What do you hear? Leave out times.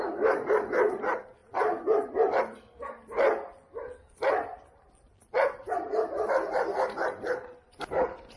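Dogs barking and yelping in long, rapid runs, breaking off briefly a few times. The barking comes as the dog meets other dogs.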